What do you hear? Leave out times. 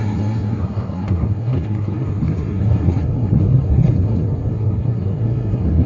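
Road noise inside a moving car: a steady low rumble of engine and tyres.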